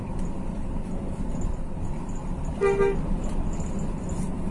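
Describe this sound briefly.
Intercity bus driving on the highway, heard from inside the cab: a steady engine and road drone.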